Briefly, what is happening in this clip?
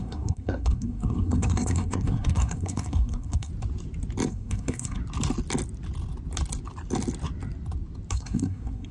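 Snap-off utility knife blade shaving and carving a bar of soap: a run of crisp, crumbly scrapes at an irregular pace, with a few louder cuts now and then.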